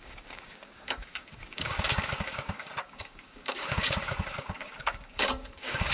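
Portable generator's small gas engine being pull-started by its recoil cord, about three or four pulls; each spins it over briefly and it does not catch. It won't start because the fuel valve is still shut.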